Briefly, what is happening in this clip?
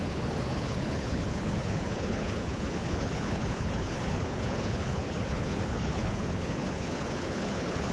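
Steady, loud roar of whitewater pouring over rocky falls and rapids.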